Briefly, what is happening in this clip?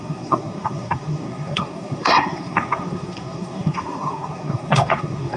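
Foosball ball and rods on a Tornado table in fast play.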